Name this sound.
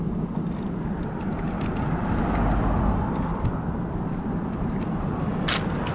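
longboard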